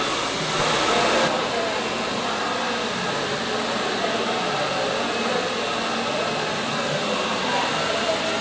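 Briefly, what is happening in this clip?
Hand-held hair dryer blowing steadily while drying long hair, swelling louder briefly a few times as it is moved over the head.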